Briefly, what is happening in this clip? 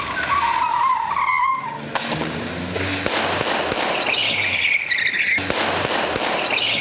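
Car tyres squealing through several long skids as stunt cars are driven hard, with the cars' engines running beneath. The first squeal is lower in pitch than the later ones.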